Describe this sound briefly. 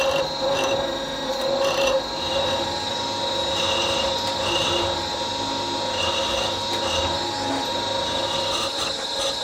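Workshop tool noise in metalwork.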